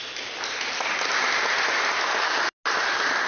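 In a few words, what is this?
applause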